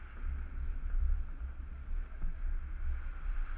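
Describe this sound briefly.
Ice hockey heard from a helmet-mounted action camera: a steady low rumble of wind and movement on the microphone, skates scraping on the ice, and a few sharp clacks of sticks and puck.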